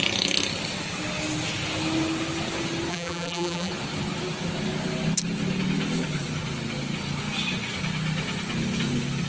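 Road traffic going past: cars and motorcycles in a steady mix of engine and tyre noise, with a faint falling engine tone as one vehicle passes early on. There is one brief sharp click about halfway through.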